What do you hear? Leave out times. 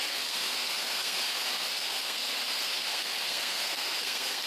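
Heavy rain pouring down steadily onto leaves and wet ground: a loud, dense, even hiss.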